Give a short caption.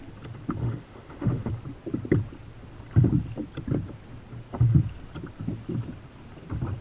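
Choppy sea water slapping and knocking against the hull of a plastic sit-on-top fishing kayak in irregular surges.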